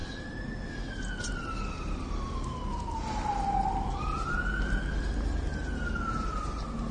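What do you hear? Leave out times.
A siren wailing.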